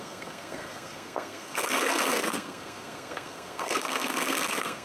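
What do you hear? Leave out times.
A person tasting a sip of gin.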